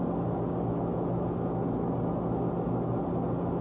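Steady low hum with a faint hiss in the background; no distinct sounds stand out.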